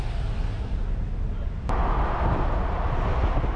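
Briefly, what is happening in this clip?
Steady road noise inside a moving car: low cabin rumble with tyre and wind roar over it. The roar gets louder and brighter in abrupt steps, the louder stretches at motorway speed.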